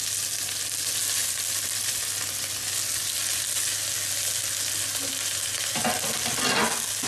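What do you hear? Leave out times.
Sliced onions sizzling in hot oil and ghee in a pressure cooker as they are pushed in from a plate: a steady hiss of frying.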